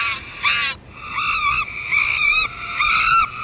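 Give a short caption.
Chimpanzee calls played in reverse.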